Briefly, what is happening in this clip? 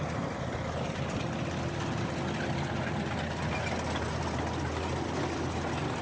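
Kubota DC-105X combine harvester running under load while cutting rice, its diesel engine over a steady mechanical clatter. The sound grows steadily louder as the machine approaches.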